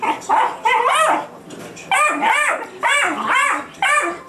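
A Treeing Walker Coonhound puppy barking and yipping repeatedly at a littermate that has a bone. The high barks come in quick clusters, each rising and falling in pitch.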